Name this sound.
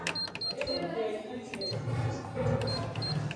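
printer beep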